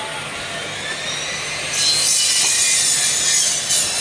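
Meat band saw running with a steady whine; from about one and a half seconds in, its blade cuts through a slab of beef for about two and a half seconds, a loud high-pitched rasp.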